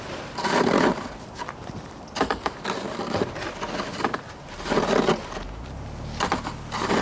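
Plastic snow shovel scooping and pushing through deep snow on a roof, crunching and scraping in three bursts, with a couple of sharp knocks in between.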